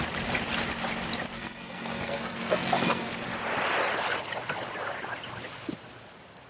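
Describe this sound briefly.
Water splashing and rushing along a kayak hull under way.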